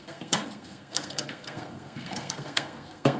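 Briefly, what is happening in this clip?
Wires with spade connectors being handled and pushed onto the terminals of an electric furnace sequencer: irregular small clicks, rattles and snaps.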